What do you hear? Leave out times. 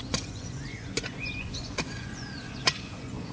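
Garden hoe chopping into dry, clumpy soil between seedlings: sharp, irregular strikes.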